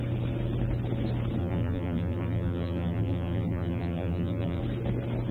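Steady low hum with a faint higher tone and light hiss: the background noise of the recording.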